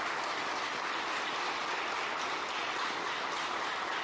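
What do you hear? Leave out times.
Audience applauding.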